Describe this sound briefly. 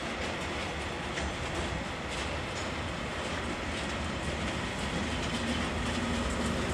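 KiwiRail freight train passing close: wagons loaded with wheelsets and a container clatter over the rail joints over a steady low diesel rumble.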